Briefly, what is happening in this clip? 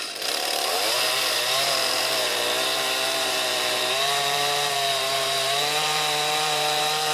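Two-stroke chainsaw at full throttle, bucking a Douglas fir log in half.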